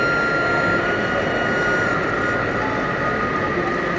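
Model train running on an exhibition layout, a steady whine that starts at once and weakens, dropping slightly in pitch, about two seconds in, over a steady background hubbub.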